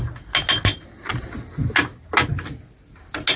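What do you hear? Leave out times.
Repeated bursts of sharp metallic clicks and knocks from hand work on a manual gearbox being fitted to a car engine, with short pauses between the bursts.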